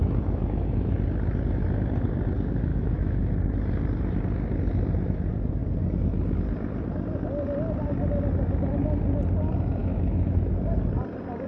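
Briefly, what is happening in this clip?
Heavily loaded river passenger launch passing at speed: a steady, loud low engine thrum with the wash of its bow wave, and voices mixed in.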